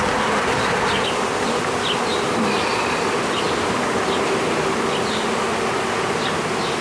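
Honey bees buzzing in numbers around an opened hive: a steady hum that drops a little in level about a second in.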